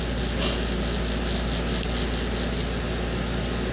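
Steady low room hum with two light clicks from the laptop under her hand, about half a second in and again about two seconds in.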